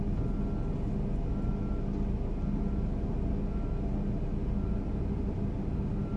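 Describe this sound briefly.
Diesel engines of earthmoving machines running steadily with a low rumble.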